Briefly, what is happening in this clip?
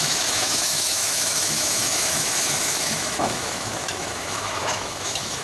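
Water poured into a hot kadai of frying bottle gourd and tomato hisses loudly.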